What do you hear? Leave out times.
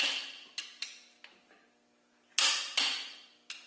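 Torque wrench pulling the main bearing cap bolts of a 300Tdi block to 133 Nm, giving sharp metallic clicks and clunks with a short ringing tail.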